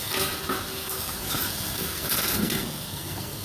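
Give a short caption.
Scattered sharp clicks and knocks from a wire rat-trap cage holding a trapped white-breasted waterhen, some with a brief metallic ring, over a steady hiss.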